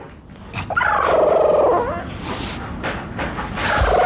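French bulldog puppy making two long, warbling whine-like vocalizations, almost a gobble, the first starting about half a second in and the second near the end.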